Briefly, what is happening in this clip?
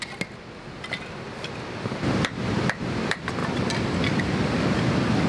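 Firewood being split into kindling with a knife.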